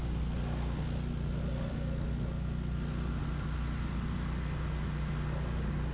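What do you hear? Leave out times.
A gas pressure washer's small engine running steadily, with the hiss of high-pressure water spraying.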